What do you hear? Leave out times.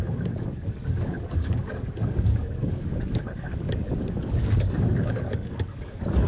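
Wind buffeting the microphone on a small boat at sea, a low gusting rumble, with scattered light clicks and knocks.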